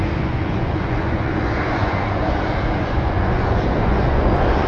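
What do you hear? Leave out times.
Jet airliner engines rumbling with a steady hum.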